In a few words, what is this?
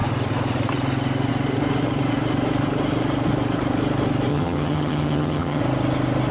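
scooter engine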